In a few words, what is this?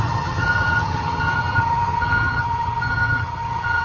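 dump truck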